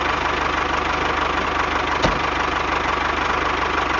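Engine running steadily at idle, an even, fast low putter with a faint steady tone over it; a single short click a little past halfway.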